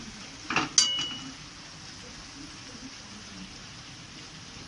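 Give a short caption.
Metal spatula scraping and clinking against a wok as chopped onions and ginger-garlic-green chilli paste are stirred, over a steady sizzle of frying oil.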